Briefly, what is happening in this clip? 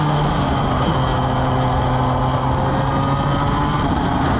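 Two-stroke shifter kart engine at race speed, heard onboard: the note climbs under acceleration and drops in steps through the gear changes and braking, over steady wind noise.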